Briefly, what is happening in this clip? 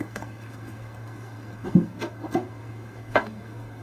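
Sharp clicks and light knocks as a white box-shaped container is handled and turned over in gloved hands while epoxy is about to be mixed.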